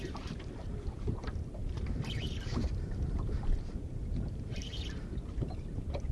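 Wind buffeting the microphone over water sloshing against a small open boat's hull, with brief hissing bursts about two and four and a half seconds in.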